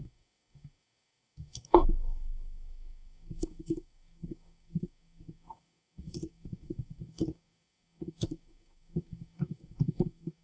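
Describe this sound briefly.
Computer keyboard typing.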